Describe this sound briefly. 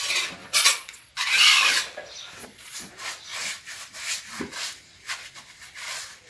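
A paintbrush stroking enamel onto a bare steel angle over a window, the bristles scratching quickly back and forth on the metal.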